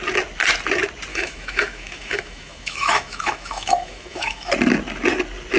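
Close-up crunching of coloured ice balls bitten and chewed: a string of short, crisp cracks with a sharp loud crack about half a second in, then smaller crackles as the ice is ground between the teeth.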